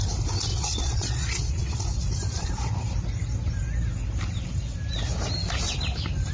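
A hand rubbing turmeric powder into raw whole fish in an aluminium pan makes wet rubbing and handling noises, loudest about a second in and again near six seconds. A bird chirps briefly every second or two.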